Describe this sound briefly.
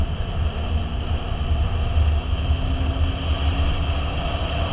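A motorcycle riding on the open road: the engine runs under heavy wind rumble on the bike-mounted camera's microphone.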